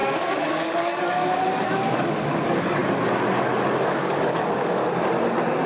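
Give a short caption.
Several Le Mans series race cars passing one after another, their engines revving up in a string of rising pitches as they accelerate and change up through the gears. The engine noise is loud and does not let up.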